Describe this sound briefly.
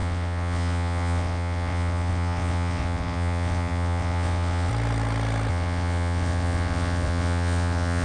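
New Holland 3630 tractor's diesel engine working steadily under load while pulling a cultivator through dry soil; the engine's fuel injection pump has been modified for more power. The sound grows gradually louder as the tractor comes nearer.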